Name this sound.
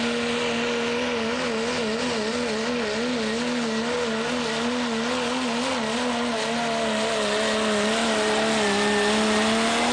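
diesel truck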